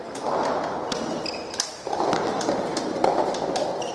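Soft tennis play in an echoing indoor hall: a run of sharp knocks from rackets striking the rubber ball and the ball bouncing, with short high squeaks of shoes on the court and a murmur of voices in the hall.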